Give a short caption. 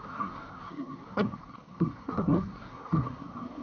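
Water rushing and splashing along the hull and outrigger float of an outrigger canoe under way, with wind on the microphone.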